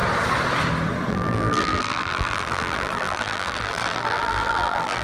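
Ice hockey game in a rink: a cheer fading out at the start, then a murmur of spectators' voices with a few scattered knocks of sticks, puck and boards, the sharpest about two seconds in.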